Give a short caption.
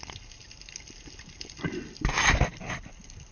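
Underwater sound through a diving camera's housing.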